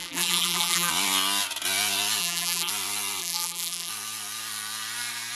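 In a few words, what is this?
motorized bicycle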